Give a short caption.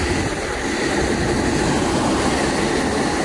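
A snowboard sliding and carving steadily down firm groomed snow at speed: a continuous scraping hiss from the base and edges, with wind rushing over the microphone.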